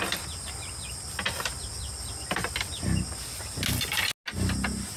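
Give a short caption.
Steady high-pitched insect trilling, with scattered sharp knocks and clicks.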